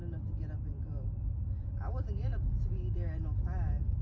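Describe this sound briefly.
Car cabin noise while driving.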